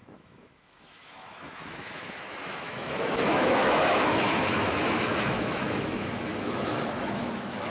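Twin jet engines of an F/A-18F Super Hornet landing on an aircraft carrier deck and being caught by the arresting gear. A thin high whine at first falls away as the jet noise builds, peaks about three and a half seconds in, stays loud, then eases near the end.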